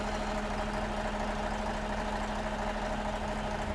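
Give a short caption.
Heavy diesel truck engine idling with a steady hum.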